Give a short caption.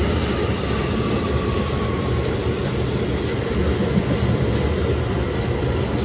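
Kawasaki-built R211 subway car running between stations, its Alstom OptONIX IGBT-VVVF traction inverter whining in several tones over wheel and rail noise.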